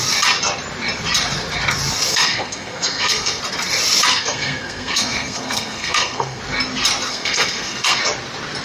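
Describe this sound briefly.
Fully automatic crimped wire mesh machine running.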